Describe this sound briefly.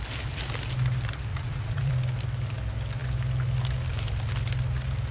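Outdoor background with a steady low rumble and light, scattered crackling, typical of a handheld phone being moved over garden plants.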